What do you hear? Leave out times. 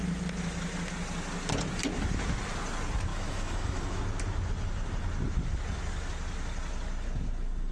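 2004 Mercedes Sprinter 616 CDI's 2.7-litre five-cylinder turbo diesel idling steadily.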